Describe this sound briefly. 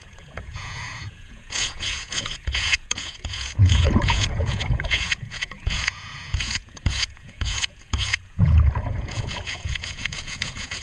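Underwater brushing of a boat's propeller-shaft anodes with a nylon brush and a wire brush.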